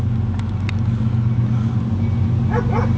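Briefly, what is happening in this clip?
Diesel engines of a CSX loaded coal train's lead locomotive approaching, a steady low rumble that grows louder.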